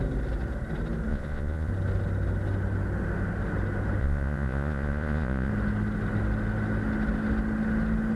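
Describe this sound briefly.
BMW E36 328i's inline-six cruising at a steady, moderate engine speed, with tyre and wind noise, heard from outside the car beside the driver's window. The engine note holds nearly level, shifting slightly a couple of times.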